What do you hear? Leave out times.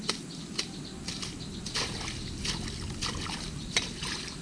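Hands working in shallow muddy water at the bank, sloshing and trickling, over a steady low rumble.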